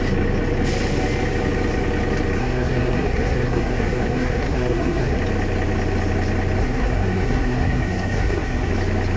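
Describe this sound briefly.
Mercedes-Benz Citaro city bus diesel engine idling steadily.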